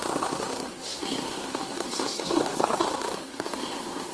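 Domestic cat purring, the purr swelling and fading in waves roughly once a second.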